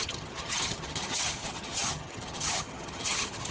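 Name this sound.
footsteps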